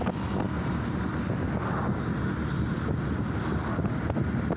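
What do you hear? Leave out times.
Hazara Express passenger train running, a steady loud rumble of the moving train with wind noise.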